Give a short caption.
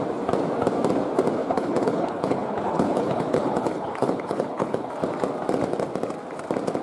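Aerial fireworks shells bursting in a rapid barrage.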